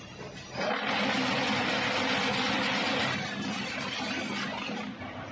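QT4-25 automatic concrete block making machine running its cycle: a steady low machine hum, with a loud burst of harsh machine noise starting about half a second in and lasting about two and a half seconds before dropping back.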